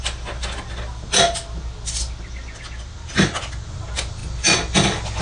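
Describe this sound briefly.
Scattered clicks and knocks of hand work on parts in a Pontiac Fiero's engine bay, over a low steady hum.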